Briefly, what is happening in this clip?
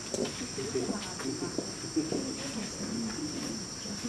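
Steady, high-pitched chorus of insects, with faint voices murmuring underneath and a few light knocks.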